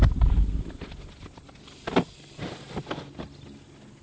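A few heavy handling thumps at the start as the camera is set down, then a quieter stretch with a few scattered light clicks and taps, one sharper click about two seconds in.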